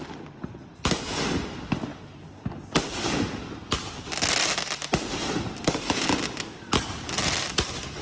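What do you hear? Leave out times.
Fireworks display: a rapid run of aerial shell bangs with crackling.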